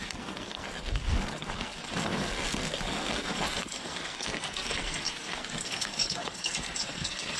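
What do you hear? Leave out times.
Steel spring-tooth harrow drawn by a horse, its tines dragging and scraping through loose, stony soil.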